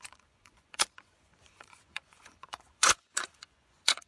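Steyr M95/30 straight-pull rifle bolt being worked by hand in the receiver: a few scattered metallic clicks, a sharp one about a second in and the loudest about three seconds in. The bolt head is sticking instead of rotating out of line on extraction.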